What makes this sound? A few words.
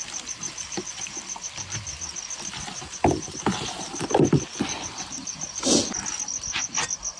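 frying oil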